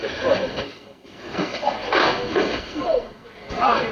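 A person dropping onto a hard shop floor: one sharp thump about two seconds in, the loudest sound here, followed by a smaller knock. Faint voices are heard around it.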